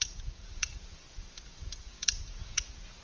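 A flint spark striker scraped again and again at the mouth of an exothermic welding mold to light the starter powder for a copper ground-rod weld. It gives about seven short, scratchy clicks at uneven intervals over a low rumble.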